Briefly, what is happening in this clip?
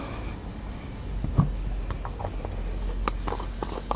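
Potassium permanganate and glycerine reacting in a pile of kindling: a faint hiss.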